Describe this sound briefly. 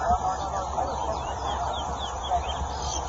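Caged towa-towa (chestnut-bellied seed finches) singing in a whistling contest.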